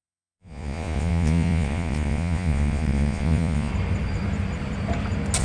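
After a brief silence, steady outdoor background noise sets in: a low rumble of construction machinery with a few faint clicks.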